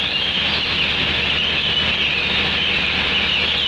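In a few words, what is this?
birdsong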